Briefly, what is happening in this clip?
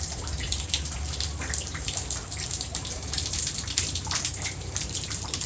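Heavy wet snow falling and dripping: an irregular patter of small ticks and drips over a steady high hiss.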